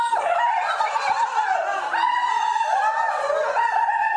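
High-pitched wordless vocalizing: a falsetto voice sliding up and down in short phrases.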